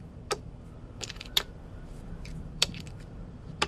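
Scrabble tiles set down one at a time on a table as they are counted: a sharp single click about once a second at uneven spacing, over a low steady hum.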